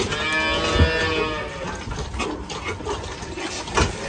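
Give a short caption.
Calves mooing.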